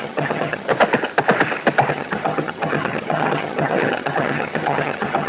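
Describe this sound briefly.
Galloping hoofbeats: a fast, steady clip-clop rhythm of sharp knocks.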